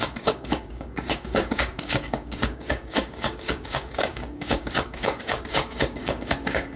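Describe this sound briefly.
A deck of tarot cards being shuffled by hand.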